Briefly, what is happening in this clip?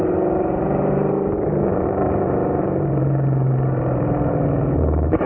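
Exhaust of a sixth-generation Camaro V8 running catless long-tube headers, an X-pipe and an AWE Track axle-back, heard right at the tailpipes while driving.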